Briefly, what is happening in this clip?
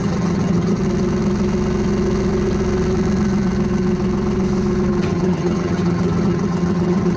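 Engine of the machine carrying a hanging sprayer wheel, running steadily at a constant pitch.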